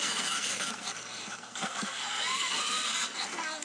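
Small electric motor and gears of a battery-powered toy ride-on quad whining faintly as it rolls along a concrete sidewalk, its plastic wheels running on the pavement.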